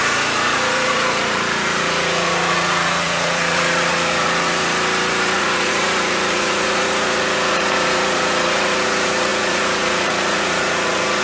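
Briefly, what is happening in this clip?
A steady mechanical hum, like a running motor or fan, with several steady tones.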